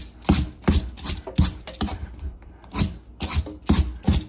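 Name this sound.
vegetable peeler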